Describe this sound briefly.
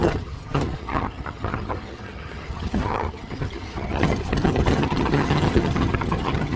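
Mountain bike riding down a rough dirt trail: tyres rumbling over rocks and roots.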